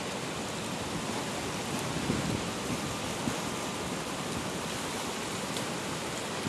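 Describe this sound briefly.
Steady rushing of fast river water churning through the whitewater below a dam spillway, running at high flow.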